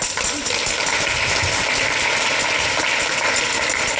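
Audience applauding, starting suddenly and continuing steadily as a dense clatter of many hands.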